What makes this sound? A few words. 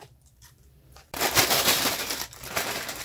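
chip bag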